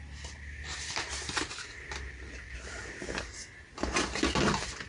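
Cardboard cologne boxes being handled and set down: a single sharp tap about a second in, then a cluster of knocks and rustles near the end, over a faint low hum.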